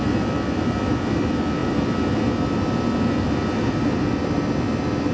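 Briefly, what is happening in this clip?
Cabin noise of an Airbus A321-200 climbing out after takeoff: the jet engines at climb power and the rush of air make a steady, even roar with a constant multi-tone hum running through it, heard from inside the cabin.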